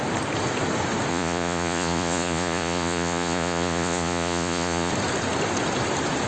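Spring water running steadily from a spout, a continuous even trickling and splashing.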